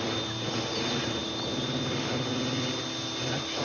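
An electric motor running steadily, with a high, even whine over a broad rushing noise.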